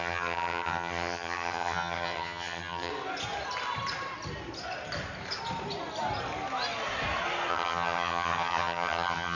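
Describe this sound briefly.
Basketball being dribbled and bouncing on a hardwood gym floor during play, with indistinct voices of players and spectators around it.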